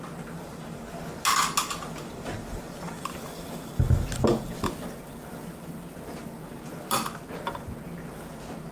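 A drinking glass with a straw and a plastic soda bottle knocking and clinking on a wooden tabletop as they are set down and handled: a short clatter, then a cluster of knocks with a dull thump about four seconds in, and one sharp clink of the straw against the glass near the end.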